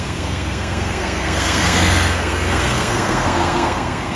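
Road traffic: a vehicle passes by, swelling to its loudest about two seconds in and then fading, over a steady low rumble.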